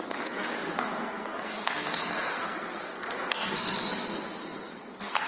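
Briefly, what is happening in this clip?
Table tennis ball struck back and forth on bats and the table: a string of sharp clicks, several with a short high ping.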